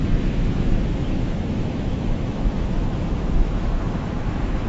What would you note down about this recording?
Sound of the waves, Very hot weather, Chicken sounds from afar, Zoom H6 XY